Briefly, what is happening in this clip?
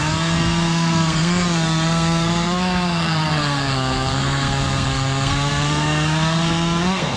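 Top-handle chainsaw cutting into a pine trunk, its engine pitch dipping and rising as it loads up in the cut.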